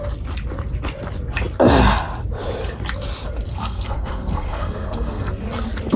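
Chewing and small wet mouth clicks of people eating rice and curries by hand, with one louder short noise about one and a half seconds in and another near the end.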